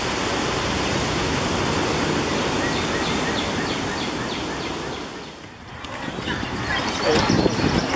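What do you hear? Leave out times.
Shallow stream water running with a steady rushing sound, with a few faint high bird chirps over it.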